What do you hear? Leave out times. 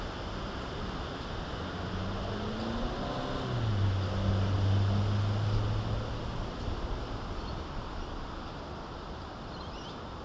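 Gusty wind buffeting the microphone.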